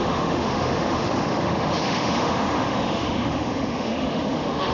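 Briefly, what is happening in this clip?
Steady outdoor town ambience: a low, even rumble of distant road traffic, with faint high chirping now and then.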